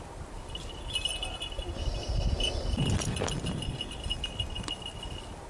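Small bells jingling in quick, repeated rings, as on a working falconry hawk or dog, with a couple of sharp knocks about two and a half seconds in.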